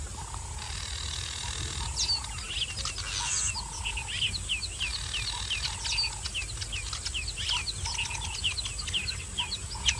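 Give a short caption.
Night chorus of small animals calling: runs of short, rapid high chirps throughout.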